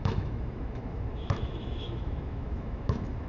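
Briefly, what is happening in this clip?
Basketball bouncing on a concrete court.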